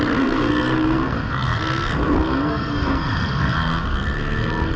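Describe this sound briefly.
2022 GasGas MC250F's 250cc four-stroke single-cylinder engine under hard riding, revving up again and again and dropping back as it is shifted and throttled through the corners.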